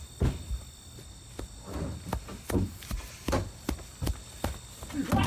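Running footsteps as a string of sharp knocks, then a burst of loud thumps near the end as a person and a plastic trash can hit the ground.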